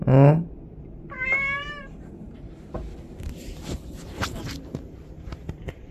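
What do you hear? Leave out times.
Orange tabby house cat meowing.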